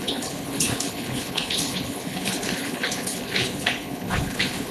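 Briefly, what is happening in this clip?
Shower spray running steadily, with frequent short wet clicks and smacks on top.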